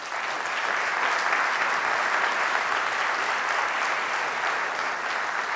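Audience applause: a few scattered claps at first, building within about a second into steady, dense clapping from a large seated crowd.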